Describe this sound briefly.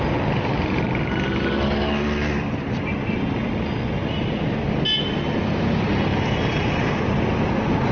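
Busy mixed street traffic.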